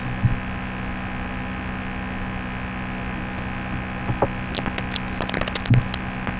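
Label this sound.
electrical hum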